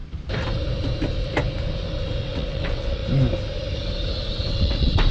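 A motor starts running about half a second in, a steady hum with a high whine over it. A few sharp knocks sound over the hum.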